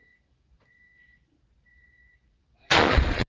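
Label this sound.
explosion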